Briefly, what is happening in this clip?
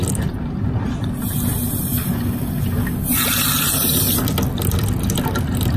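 Water rushing through the rim and siphon jet of a 3D-printed miniature toilet as it is flushed, in three surges, with the bowl filling and draining.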